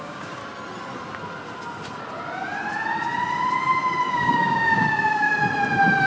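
Fire apparatus siren wailing. The pitch falls slowly, sweeps up sharply about two seconds in, then slowly falls again, and the siren grows louder as the truck approaches.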